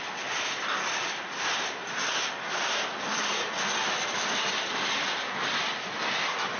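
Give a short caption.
Freight cars rolling past close by: a steady rumble and hiss of steel wheels on rail, with a clickety-clack of wheels over rail joints.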